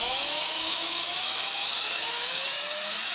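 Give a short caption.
Straus cordless drill's motor and gearbox running on its variable-speed trigger.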